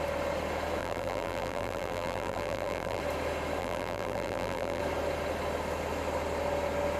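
Steady machine drone: a constant mid-pitched whine over a low hum, unchanging throughout.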